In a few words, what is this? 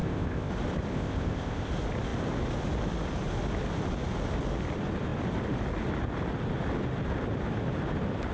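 wind noise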